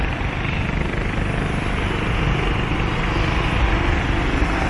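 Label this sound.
engine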